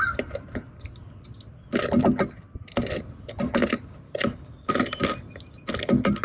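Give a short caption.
Irregular pecking, tapping and scratching of a tufted titmouse's bill and feet on a hanging tray feeder and its seed mix as it picks out seeds, heard close up from inside the feeder.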